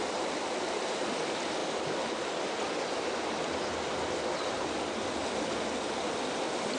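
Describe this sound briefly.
Running stream water rushing steadily.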